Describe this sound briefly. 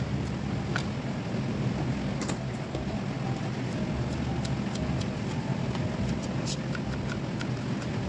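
Chef's knife slicing shallots on a plastic cutting board: many light, irregular clicks of the blade meeting the board, over a steady background rush.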